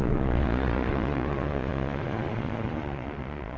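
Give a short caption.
Freight train of empty stake flat wagons rolling along the rails.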